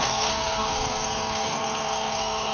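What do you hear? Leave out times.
Electric pressure washer running with a steady motor hum while it sprays detergent foam from its attached soap bottle.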